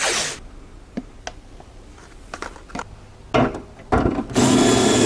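Cordless electric screwdriver at work: a sharp click a little over three and a half seconds in, then the motor whirring steadily through the last second, after a brief swish and a few light taps earlier on.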